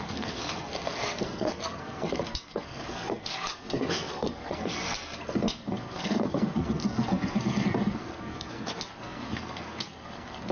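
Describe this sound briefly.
Dogs licking their emptied plastic food bowls, with irregular clatters and knocks as the bowls are nosed and slide across a hard floor.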